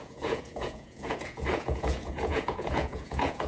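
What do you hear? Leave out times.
A plastic futon leg being screwed by hand into the frame's underside: a run of irregular small scrapes and clicks as it turns on its threaded bolt and rubs against the fabric dust cover.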